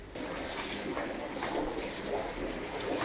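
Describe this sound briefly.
Steady bubbling and trickling of aquarium water and aeration, with faint voices underneath. A short spoken word opens it.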